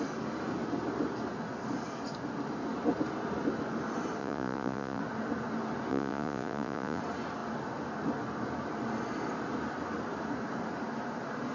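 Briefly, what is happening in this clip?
Steady road noise inside a moving car's cabin.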